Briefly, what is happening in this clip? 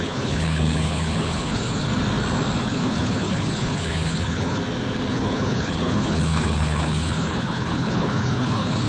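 Carlton SP8018 stump grinder running hard, its cutter wheel grinding into an oak stump. The engine pitch dips briefly a few times as the wheel bites into the wood, over a steady noisy chewing.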